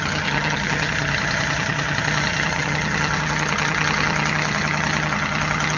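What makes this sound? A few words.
tractor engine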